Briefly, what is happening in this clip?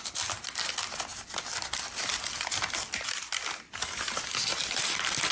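A paper bag being pulled open and unfolded by hand, its paper crinkling and rustling steadily.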